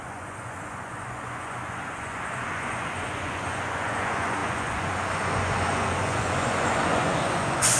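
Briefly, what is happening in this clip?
Rushing noise of a passing vehicle, growing slowly and steadily louder as it approaches.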